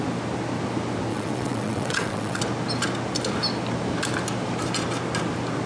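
Canaries in a wire cage making scattered light clicks and ticks as they peck at plastic seed cups and move about, about ten from some one and a half seconds in, over a steady low hum.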